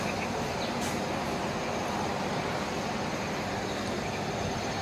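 Steady rushing outdoor noise with a faint high-pitched buzz above it.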